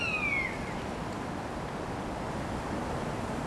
Greenwood, Mount Desert, Lee Road, Co. Cork, Ireland - Buzzards
I went exploring in the woods yesterday evening and came across this pair of Buzzards. I had to get my recorder out quickly as they called to each other above the canopy. I've seen these birds out this direction before. It's nice to see them living so close to the city. It was a very windy evening and you can hear it in the trees, and the little bit of wind noise in the mics. Recorder on a Roland-R07, internal mics. Lightly edited: low cut to reduce wind noise, and stereo width added.
Munster, Éire / Ireland, 4 May, 19:30